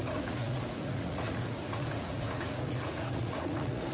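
Spatula stirring spices frying in a non-stick wok, with soft ticking clicks as it knocks and scrapes the pan over a light sizzle. A faint low hum pulses underneath about three times a second.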